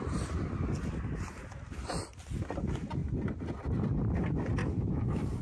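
Wind buffeting the microphone outdoors, louder in the second half, with a few light clicks and knocks from handling the car as its bonnet is opened.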